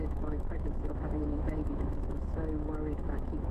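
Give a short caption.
Steady low road and engine rumble inside the cab of a 2012 Ford Transit van cruising at motorway speed.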